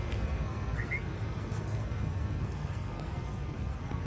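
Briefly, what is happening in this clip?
Outdoor background noise: a steady low rumble.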